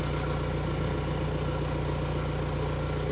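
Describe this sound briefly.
Kia Sorento's 2.2-litre four-cylinder turbodiesel idling steadily, a low even hum heard from inside the cabin.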